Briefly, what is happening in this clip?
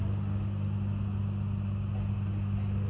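A steady low electrical hum made of two tones an octave apart, unchanging in level.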